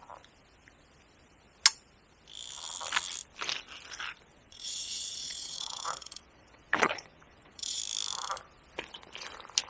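Frogs croaking in several short bouts of about a second each, some with a high buzzing edge, with a few sharp clicks in between.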